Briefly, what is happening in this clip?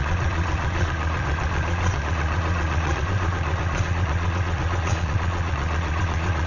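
Tractor diesel engine idling steadily with an even beat, blowing out through a vertical exhaust stack.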